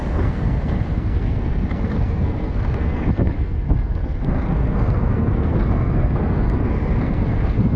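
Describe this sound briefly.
Wind buffeting an action camera's microphone, over the rumble and rattle of a mountain bike riding on a dirt trail, with a few faint knocks.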